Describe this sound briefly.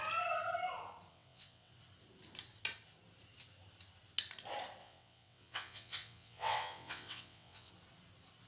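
Metal spoon clinking and scraping against a plate and bowl as a curd mixture is spooned onto bread slices.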